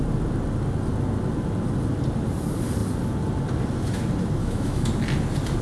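Steady low rumble of background ambience, with a few soft footsteps in the last two seconds.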